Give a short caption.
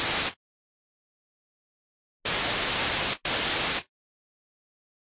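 Loud bursts of white-noise static with dead silence between them.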